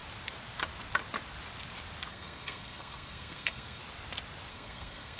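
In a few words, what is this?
glasses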